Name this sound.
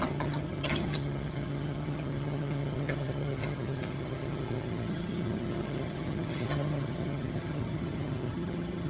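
dough docker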